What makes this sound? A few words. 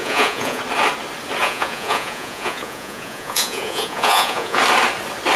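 chewing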